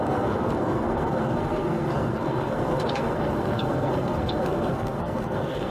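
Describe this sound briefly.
Steady road noise of a car driving at highway speed, heard from inside the cabin: tyre and engine noise at an even level.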